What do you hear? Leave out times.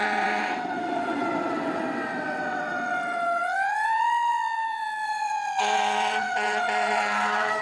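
Fire engines responding, blowing several long blasts on their deep air horns over a siren whose wail rises and falls slowly, with a few short upward blips.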